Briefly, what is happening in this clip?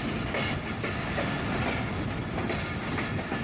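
Running noise of a moving Sukkur Express passenger train, heard through an open coach door: a steady rumble of wheels on rails with frequent rapid clicks from the rail joints.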